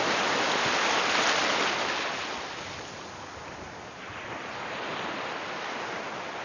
Pass. du Tertre Mignon, Dinard, France - vagues proches et mer calme
ambiance de mer avec les vagues légères prises très proches sur la plage calme.
31 July 2021, 21:32